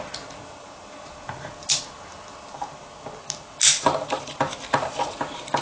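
Plastic K'nex pieces being handled and snapped together: a few sharp clicks, the loudest a snap about four seconds in, followed by a run of quick small clicks and rattles.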